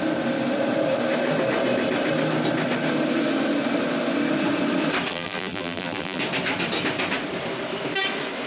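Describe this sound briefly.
Workshop noise.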